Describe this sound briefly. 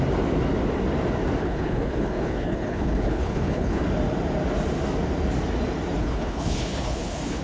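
New York City subway train running through the station.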